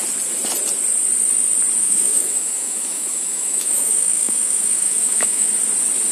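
Insects droning in one steady high-pitched whine, with a few faint ticks.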